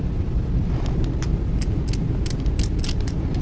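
Light, scattered clicks and taps of hard-plastic blank fishing lures being handled, over a faint steady hum.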